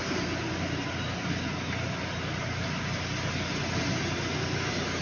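Steady machine-room noise: a continuous, even hum and hiss of running machinery, with no change in level.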